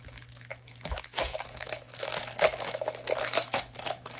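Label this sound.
booster pack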